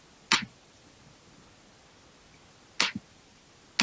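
Three sharp clicks over near-silent room tone, the first about half a second in and the other two a second apart near the end, each followed by a faint low knock.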